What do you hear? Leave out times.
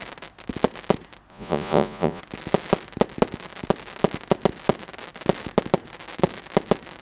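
Wolff Extrema firework cake firing a rapid, dense string of shots and bursts with crackle.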